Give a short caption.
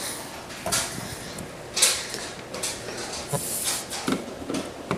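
Irregular sharp snapping clicks of static sparks jumping from the high-voltage charged face of a CRT television to a metal rod and fork.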